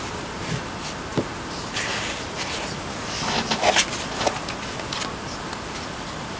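Paper handling: a hand smoothing and pressing down the pages of an open workbook and grid practice paper, giving soft rustles and small taps, busiest in the middle with the loudest rustle about three and a half seconds in.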